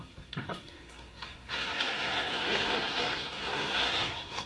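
A few light clicks and taps, then, just under two seconds in, a handheld paper cutter's blade is drawn through a printed sheet: a steady scraping lasting about three seconds.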